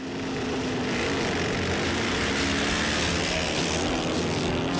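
Triumph scrambler motorcycle's engine running hard as the bike is ridden off across a dirt field.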